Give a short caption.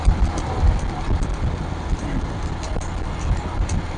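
Small motorcycle riding along in traffic: the engine runs steadily under wind buffeting the microphone in irregular low gusts.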